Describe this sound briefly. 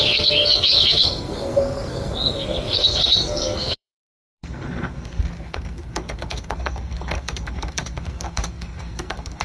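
Typing on a laptop keyboard.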